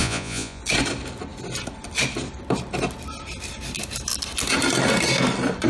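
A 3D-printed plastic part being scraped and knocked off a glass print bed: irregular sharp clicks and taps with scraping between them, coming thicker in the last two seconds or so.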